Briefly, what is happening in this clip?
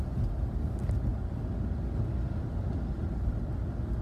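Steady low rumble of a car's engine and tyres heard from inside the cabin while driving on wet pavement, swelling slightly now and then.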